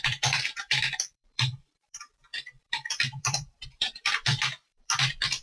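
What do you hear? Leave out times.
Computer keyboard typing in runs of rapid keystrokes, with brief pauses between the runs.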